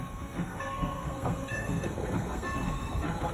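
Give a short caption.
Norfolk and Western No. 475, a 4-8-0 steam locomotive, pulling into the station and running past with its train, with an even repeating beat.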